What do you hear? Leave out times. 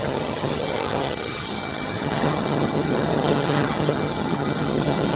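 Jet aircraft noise on an airport apron.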